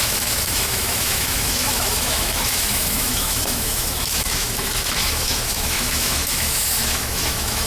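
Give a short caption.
Beaten egg in square metal molds and raw bacon strips sizzling on a flat-top griddle, with a few sharp clicks and taps as food and a spatula are set down on the metal. A steady low hum runs underneath.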